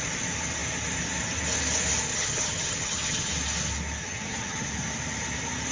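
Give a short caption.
Sawmill band saw running steadily with a high hiss and squeal as its blade rips lengthwise through a raw log.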